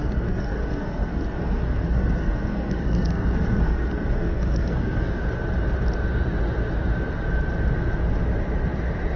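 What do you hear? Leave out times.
Running noise inside a 500 series Shinkansen: a steady rumble of wheels, track and air, with a faint motor whine that slowly rises in pitch as the train gathers speed.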